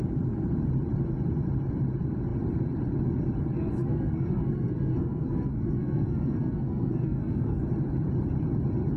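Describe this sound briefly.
Steady cabin drone inside a jet airliner in flight: engine and airflow noise, mostly a low rumble with an even hum in it, unchanging throughout.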